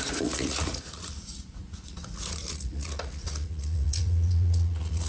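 Plastic packaging crinkling and a hard plastic blender base and its power cord being handled, with scattered clicks and rustles. A low rumble swells in the second half.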